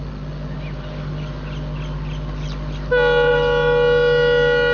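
Multi-tone air horn of a WDP4D diesel locomotive sounding one long blast, starting about three seconds in, over a low steady background.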